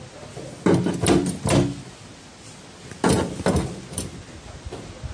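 A crow knocking on a wooden door: six sharp knocks in two groups of three, each about half a second apart.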